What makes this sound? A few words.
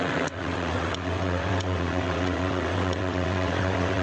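outboard motor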